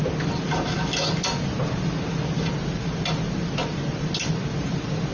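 Small plastic multi-pin cable connector being unlatched at its release tab and pulled apart: about six light, separate clicks spread over a few seconds, over a faint steady low hum.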